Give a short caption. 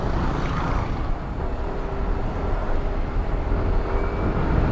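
Motorcycle riding along a road: the engine running under heavy, buffeting wind noise on the bike-mounted microphone.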